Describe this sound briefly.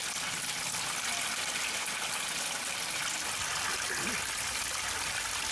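Water trickling steadily over rocks in a small stream.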